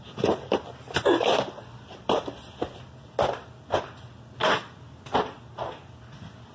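A series of about a dozen irregular sharp knocks and clicks, unevenly spaced, the loudest about one and a half seconds in and again near five seconds.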